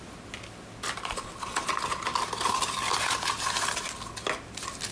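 A small cardboard product box being handled: faint rustling, sliding and light clicking of card and small parts, starting about a second in and dying away near the end.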